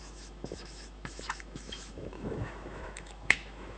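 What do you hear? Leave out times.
Marker pen writing on a whiteboard: a series of short taps and strokes of the tip.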